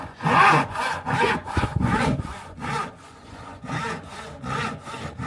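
Hand panel saw crosscutting a wooden board in quick, even strokes, about three a second. The strokes grow lighter and quieter in the second half as the cut nears its end.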